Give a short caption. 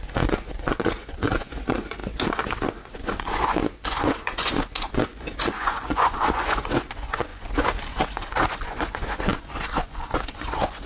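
Close-up crunching and chewing of a mouthful of crushed ice with small ice cubes, bitten down in rapid crackling crunches.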